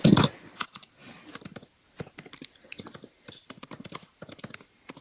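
A louder knock about a third of a second in, then scattered faint clicks and taps of small hard objects being handled or pressed, with no steady rhythm.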